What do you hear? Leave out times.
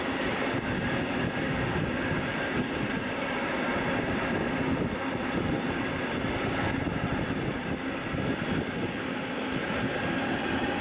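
Intermodal freight train of low wagons carrying semi-trailers rolling past. Its wheels run on the rails in a loud, steady rumble with a steady hum over it.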